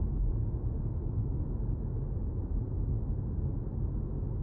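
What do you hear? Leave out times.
Steady low road rumble heard inside an electric car's cabin at highway speed: tyre and road noise with no engine note.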